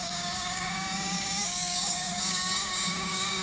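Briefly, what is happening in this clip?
Thunder Tiger MTA-4 monster truck's .28-size nitro engine running at high revs, its high whine climbing in pitch during two long runs.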